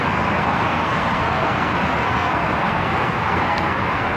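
Steady road traffic noise, an even hiss with no single vehicle passing distinctly.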